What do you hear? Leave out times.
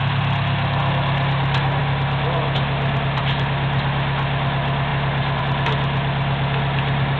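Loud, steady low mechanical hum that holds unchanged throughout, with a few faint clicks.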